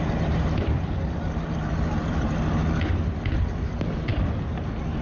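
Aerial fireworks bursting: a string of sharp bangs and pops, one about half a second in and a quicker cluster of four or so past the middle, over a steady low rumble.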